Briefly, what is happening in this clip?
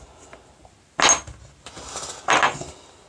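Clicks and knocks of hand tools and wire connectors handled while a ground lead is fastened to a furnace blower motor's terminals: a handful of sharp knocks with quiet gaps between.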